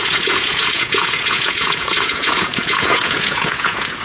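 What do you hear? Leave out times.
Three dogs eating from their bowls.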